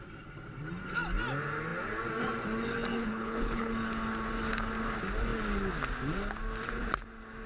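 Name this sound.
jet ski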